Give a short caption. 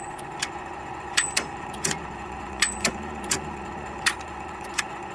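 Zenith Space Command mechanical ultrasonic remote control clicked over and over.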